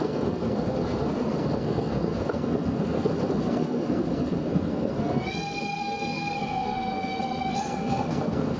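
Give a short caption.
Steam whistle of the Harz narrow-gauge 2-10-2 tank locomotive 99 7245-6.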